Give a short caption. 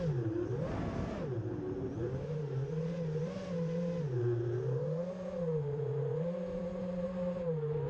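FPV quadcopter's electric motors and propellers whining from the onboard camera, the pitch rising and falling constantly with the throttle.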